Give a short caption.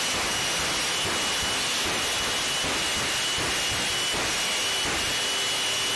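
Jet funny cars' jet engines running: a loud, continuous rushing hiss with a steady high whine over it.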